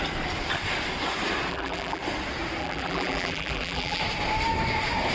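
Storm-force wind blowing hard and steadily with heavy rain, with a brief whistling tone about three and a half seconds in.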